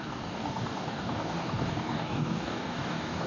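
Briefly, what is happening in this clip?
Kobelco SK200 hydraulic excavator's diesel engine running steadily under load while it loads sand, with repeated clatters and knocks of sand and gravel spilling from the bucket into a steel dump-truck bed and of the bucket digging into the pile.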